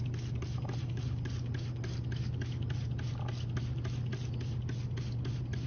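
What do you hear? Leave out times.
Trigger spray bottle misting alcohol over freshly poured raw cold-process soap.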